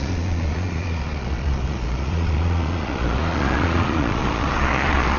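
Street traffic: a steady low rumble of passing vehicles, with a car's tyre and engine noise swelling as it drives past close, loudest near the end.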